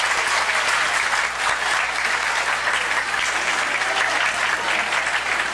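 Audience applauding at ringside, a dense, steady clapping of many hands at the close of a boxing bout.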